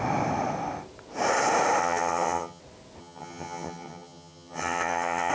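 A woman breathing slowly and audibly: four long breaths of about a second each, softer and louder in turn, making two slow in-and-out cycles.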